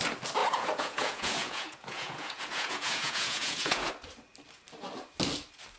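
Cardboard packaging scraping and rustling against the sides of a shipping box as the top insert is slid up and out, a rough rubbing that goes on for several seconds. One short sharp scrape follows near the end.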